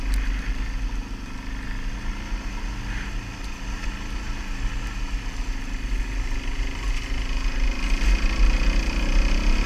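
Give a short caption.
Suzuki DR-Z400S single-cylinder four-stroke engine pulling the dirt bike up a steep, rough hill climb, heard from a helmet-mounted camera.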